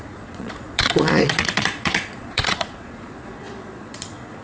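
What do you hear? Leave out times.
Typing on a computer keyboard in several short bursts of rapid key clicks.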